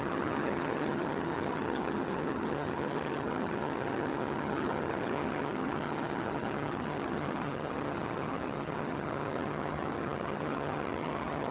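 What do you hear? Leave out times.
Steady rush of flowing creek water.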